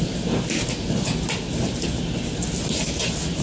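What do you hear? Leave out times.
Cardboard box being knocked about and torn by a husky puppy.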